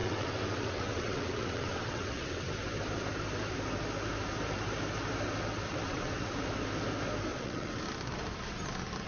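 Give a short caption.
Shangchai 50 kW diesel generator set's engine starting up and running steadily.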